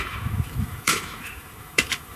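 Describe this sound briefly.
Dry firewood being worked with a blade. First come scattered single sharp knocks of a hatchet striking kindling on a chopping stump.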